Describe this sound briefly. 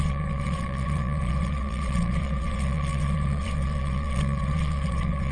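Jet ski engine running steadily at slow speed, a constant low drone with a faint steady whine above it, heard close up from a camera on the craft's bow.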